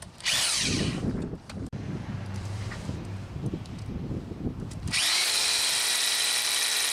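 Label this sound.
hammer drill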